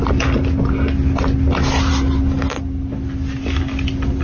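Handling noises: a few light clicks and knocks, and a short rustling hiss about two seconds in, over a steady low hum.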